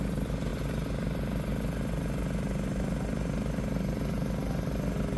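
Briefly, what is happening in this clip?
Small gasoline engines on floating gold suction dredges running steadily at an even speed.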